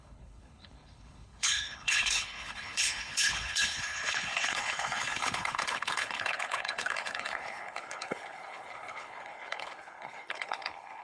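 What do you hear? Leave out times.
Small coloured balls rolling along an aluminium marble-run channel, clicking and rattling as they are released and run down the rails.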